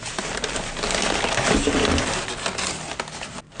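Brown kraft packing paper crumpling and rustling as hands dig a boxed puzzle out of a cardboard shipping box, a dense run of crackles.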